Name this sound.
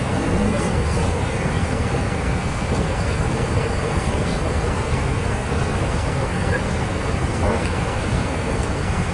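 aircraft cabin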